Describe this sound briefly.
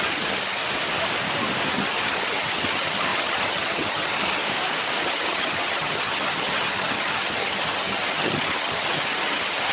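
Jungle waterfall pouring over rocks at close range: a loud, steady rush of falling water.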